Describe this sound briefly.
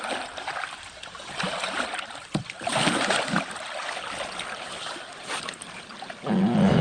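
Oars dipping and splashing in the water as a small inflatable rubber boat is rowed in, getting louder as it comes closer.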